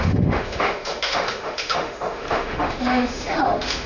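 Hard plastic toy armor pieces knocking and clicking as they are fitted onto a Baymax figure, starting with a low thump about half a second in. Short sliding vocal sounds come in near the end.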